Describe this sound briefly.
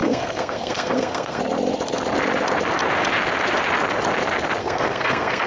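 Riding noise of an enduro motorcycle on a forest trail, heard from the onboard camera.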